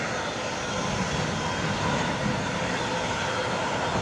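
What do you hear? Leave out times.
Train hauled by an EU46 electric locomotive passing close by, its wagons rolling past with steady wheel-on-rail noise and a faint steady whine.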